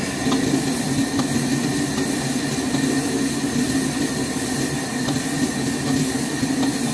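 Commercial gas wok burner and kitchen extraction running: a loud steady low roar, with a few light clinks of a steel ladle against the wok.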